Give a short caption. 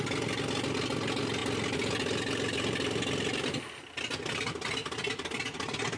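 Old carburetted Ford 3-litre V6 petrol engine running steadily at idle with the bonnet open.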